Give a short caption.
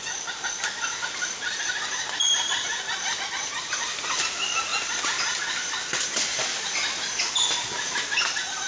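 A group of red uakari monkeys calling: many short, high calls in quick runs, overlapping throughout, with scattered sharp clicks.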